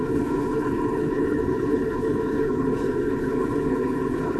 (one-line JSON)
{"title": "ferry, corridor air condition", "description": "recorded on night ferry travemuende - trelleborg, july 19 to 20, 2008.", "latitude": "54.02", "longitude": "10.95", "timezone": "GMT+1"}